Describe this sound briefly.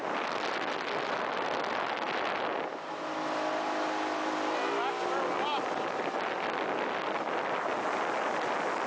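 Riverboat engine running under way, its pitch rising and falling several times as the throttle is worked, over a steady rush of water and wind.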